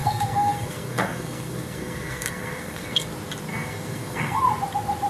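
Light metallic clicks and ticks from a brass mainspring barrel being handled with pliers, one sharper click about a second in. A short call that rises and then pulses on one pitch is heard about four seconds in.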